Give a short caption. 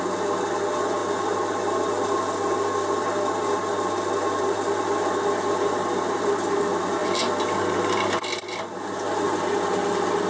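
Milling machine spindle running with a counterbore cutter cutting a flat-bottomed counterbore in aluminium plate: a steady motor hum with the rough scrape of the cut.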